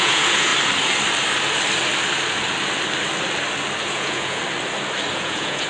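Hot oil in a kadai sizzling hard as rice-flour omapodi dough is pressed into it in strands from an idiyappam press. The sizzle eases slightly toward the end.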